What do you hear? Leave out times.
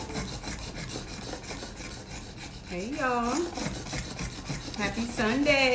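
Chef's knife sharpened on a small countertop knife sharpener: bouts of fast, even scraping strokes of steel on the sharpener, with a few short pauses.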